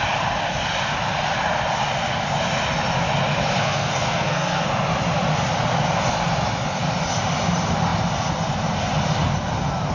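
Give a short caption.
Jet engines of an easyJet Airbus A319 running on the runway: a steady jet noise with a thin high whine above it.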